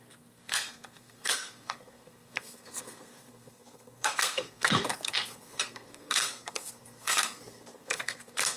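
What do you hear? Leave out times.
Lever action of a JC Higgins Model 46 (Marlin 56 Levermatic) .22 rifle worked over and over: a long run of sharp metallic clicks and clacks as the bolt opens and closes, cycling .22 Short cartridges from the magazine into the chamber.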